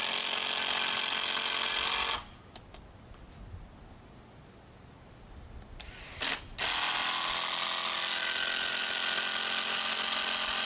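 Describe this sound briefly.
Cordless drill driving screws into wooden 2x4 corner blocks.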